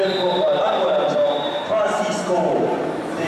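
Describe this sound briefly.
A man's voice speaking almost without pause.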